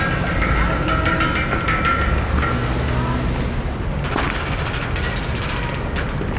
London Borough of Hammersmith and Fulham, Greater London, UK - Railings
Binaural recording of the railings surrounding the tennis court at Brook Green Park, London.
1 June 2013, 16:43